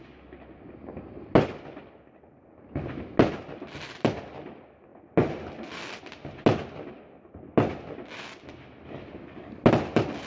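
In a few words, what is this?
fireworks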